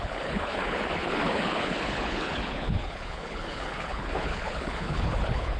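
Small waves washing onto a sandy shore, with wind buffeting the microphone; a single short knock about three seconds in.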